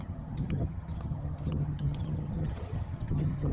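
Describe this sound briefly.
Car cabin noise from driving.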